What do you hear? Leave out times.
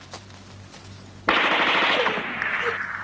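Three long bursts of automatic rifle fire in a jungle firefight.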